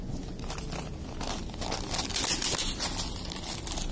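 Thin plastic packaging crinkling as it is handled: a run of light, irregular crackles, sparse at first and denser in the second half.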